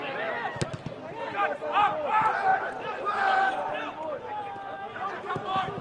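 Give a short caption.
Indistinct voices at a soccer match: players calling out and spectators talking by the sideline, without clear words.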